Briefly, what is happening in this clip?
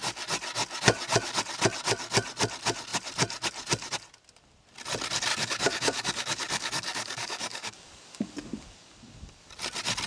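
Raw potato being grated on a metal box grater.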